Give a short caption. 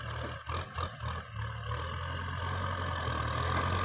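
Kubota M6040 tractor's four-cylinder diesel engine running steadily under load while pulling a rear rotary tiller through dry, cloddy soil.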